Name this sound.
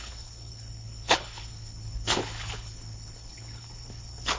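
machete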